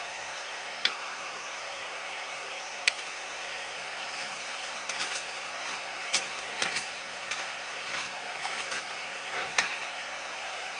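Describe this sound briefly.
Camping induction cooktop running under a griddle, with a steady hum and whine.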